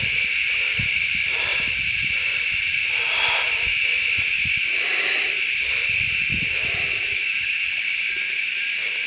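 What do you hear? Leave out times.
A steady, high-pitched insect drone throughout.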